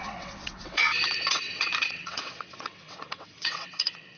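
Sharp metal-on-metal clinks and one loud, ringing clank about half a second in, from the steel parts of a shop press setup: a homemade driver and a connecting rod as a new wrist pin bushing is pressed into the rod's small end.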